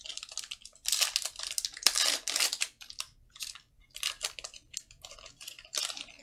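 Foil wrapper of a Panini Mosaic football card pack being torn open and crinkled by hand, in irregular crackling bursts. The crinkling is loudest about a half to two and a half seconds in and carries on in shorter bursts until near the end.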